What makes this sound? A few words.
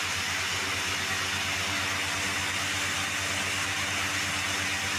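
engine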